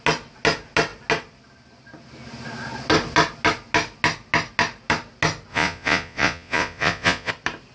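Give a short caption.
A wooden mallet tapping a woodcarving gouge into a carved wooden panel.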